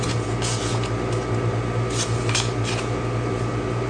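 Several short rustles and slides of paper cards being handled, over a steady low hum.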